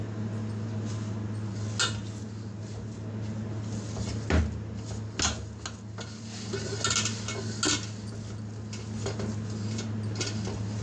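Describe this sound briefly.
Hands kneading wheat-flour dough and working sesame seeds into it in a stainless steel plate.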